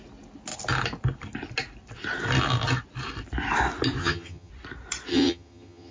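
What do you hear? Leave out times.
Close-up chewing of a mouthful of food, with the knife and fork clicking and scraping on the plate in irregular short bursts.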